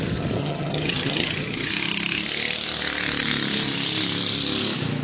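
A motor vehicle passing close by, its engine note climbing in pitch, with a rushing hiss that dies away about five seconds in.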